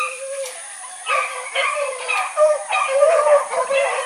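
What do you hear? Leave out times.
A pack of beagles baying in full cry, many voices overlapping as they run a rabbit on its scent trail.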